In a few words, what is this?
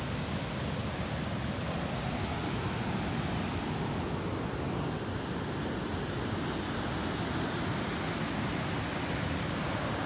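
river rapids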